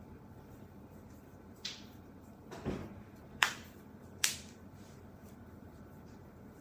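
A few brief sharp clicks and a duller knock, spaced about a second apart: a short tick, then a knock about two and a half seconds in, then two sharp clicks a little under a second apart.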